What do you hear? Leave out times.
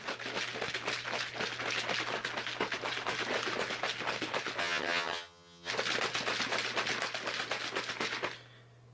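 Plastic shaker bottle of protein shake shaken hard to mix the powder into water: a fast, continuous rattle in three bouts with two short pauses.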